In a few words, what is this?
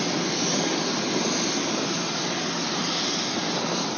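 jet aircraft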